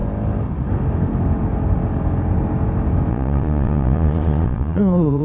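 Bajaj Pulsar RS200 single-cylinder engine running at cruising speed, heard from the rider's seat with steady wind noise on the microphone. Near the end a pitched sound joins in, rising and falling in pitch.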